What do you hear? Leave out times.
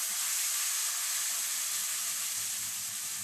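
A few faint clicks from a can of coconut milk being opened.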